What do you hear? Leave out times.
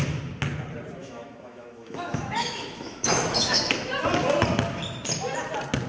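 A basketball bounced on a hardwood gym floor a few times, each bounce sharp and echoing around the hall, as a free-throw shooter readies his shot.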